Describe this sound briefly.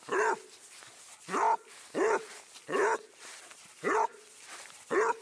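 Dog barking over and over in short barks, often in quick pairs, with a few brief pauses, as it plays at being chased.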